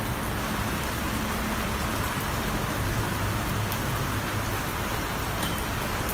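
Rain falling steadily, an even hiss with a few faint drop ticks now and then.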